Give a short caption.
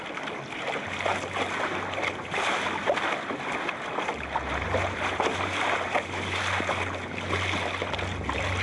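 Water rushing and splashing against the bow of a small sailing dinghy as it drives through choppy waves, with a steady rush of noise and a low rumble of wind on the microphone.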